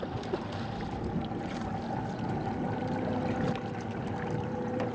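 Fishing boat's motor running steadily at trolling speed, with water sloshing and splashing against the hull and around the line.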